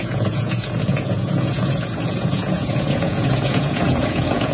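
Water pouring steadily from a plastic jug into an air cooler's water tank through its side inlet, a continuous splashing rush.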